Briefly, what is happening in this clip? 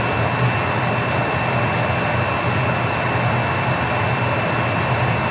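Steady kitchen noise while a lidded pot boils on a gas stove: an even whooshing with a constant thin high whine and a low hum underneath, unchanging throughout.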